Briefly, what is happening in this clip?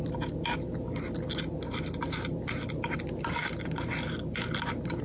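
Domestic cat eating from a shallow tray.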